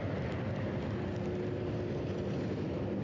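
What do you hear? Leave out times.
Wind buffeting the camera microphone: a steady, loud low rumble.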